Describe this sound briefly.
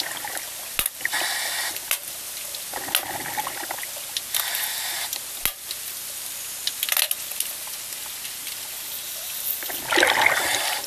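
Underwater sound: scattered sharp clicks and knocks over a faint hiss.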